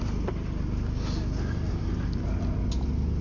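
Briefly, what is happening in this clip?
A steady low motor drone with a constant hum underneath, running without a break, with faint voices in the background.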